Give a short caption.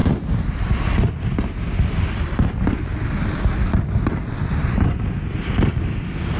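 Aerial fireworks shells bursting overhead: about a dozen sharp bangs at irregular intervals over a steady rushing, crackling background.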